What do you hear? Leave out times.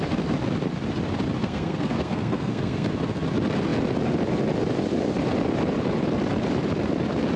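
Heavy wind noise on the microphone from a bass boat running flat out at about 65 mph, over the steady sound of its Mercury 200 HP Pro XS four-stroke outboard running near wide-open throttle at around 5,800 rpm.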